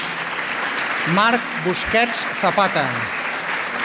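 Audience and officials applauding steadily, with short spoken phrases heard over the clapping.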